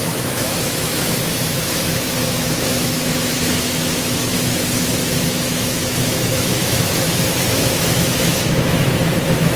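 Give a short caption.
Steady machinery noise inside a Herrenknecht tunnel boring machine: an even, loud rushing din with a constant low hum.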